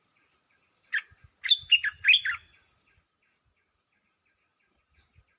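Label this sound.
bulbul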